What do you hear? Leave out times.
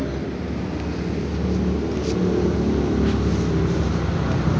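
Steady low rumble of a running engine.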